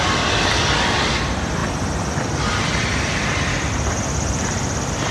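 Footsteps on a paved path over a low, steady city rumble, with a high insect buzz from the trees that swells and dips several times.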